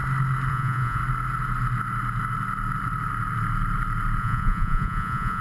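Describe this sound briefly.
Motorcycle engine running at road speed, recorded from a camera mounted on the bike, with a steady rush of wind noise over it. The engine note holds steady.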